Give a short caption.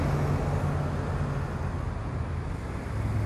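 Road traffic: motor vehicles passing with a steady engine hum.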